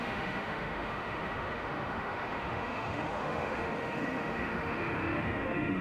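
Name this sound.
fire engine siren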